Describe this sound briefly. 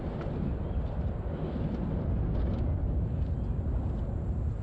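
Steady low rumble of wind buffeting the microphone, with a few faint ticks as a crab net is pulled in by hand.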